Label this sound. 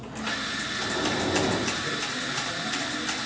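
coffee grinder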